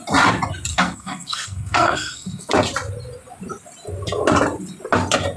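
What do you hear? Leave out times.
Handling noise: about a dozen irregular clicks, taps and knocks, with dull low thuds between them, as small parts and wires are handled.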